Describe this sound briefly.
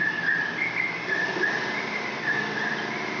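Large forklift's engine running steadily.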